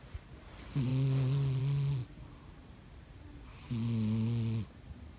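Sleeping cat snoring: two snores about three seconds apart, each lasting about a second, a low even tone with a breathy hiss over it.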